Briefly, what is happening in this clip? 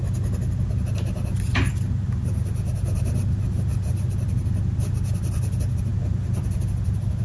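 Colored pencil scratching softly on paper in steady coloring strokes, over a steady low hum.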